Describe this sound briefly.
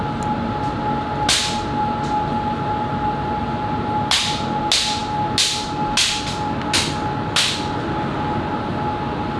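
Hand-stretched biangbiang noodle dough being pulled and slapped against a work counter, giving sharp slaps in irregular bursts. This is the slapping from which the noodle's name is said to come.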